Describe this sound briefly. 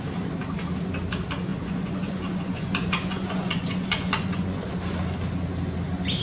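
Scattered small clicks and taps.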